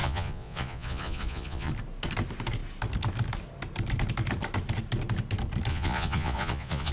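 Typing on a computer keyboard: a steady, rapid run of key clicks.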